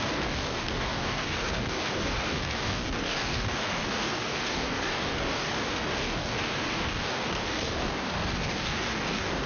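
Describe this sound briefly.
Wind buffeting a body-worn camera's microphone during a fast mountain-bike descent on snow.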